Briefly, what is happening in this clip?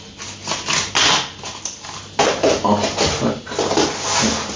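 Packaging and the phone's plastic protective film being handled on a table, with scattered rustling and light clicks.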